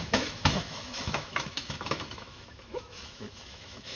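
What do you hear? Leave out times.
A BMX rider and bike crash into dense shrubs.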